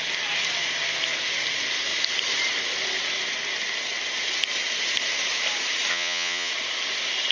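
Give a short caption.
Motorcycle riding through a waterlogged street in heavy rain: a steady hiss of rain and water churned up under the wheels, with the bike's engine running beneath it.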